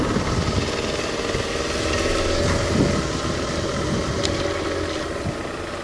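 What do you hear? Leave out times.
A boat engine running steadily at an even pitch.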